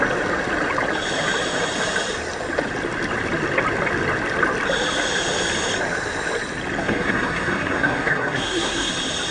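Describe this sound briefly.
A scuba diver's regulator breathing heard underwater.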